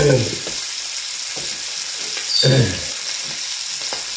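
A meat cutlet frying in fat in a pan, with a steady sizzle.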